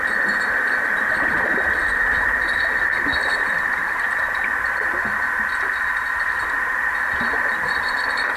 Varvsgatan, Härnösand, Sverige - Under water
The sound is recorded underwater at the quay on Kronholmen in Härnösand. It's a strong wind. The sound is recorded with hydrophonic microphones.
16 September 2020, 20:33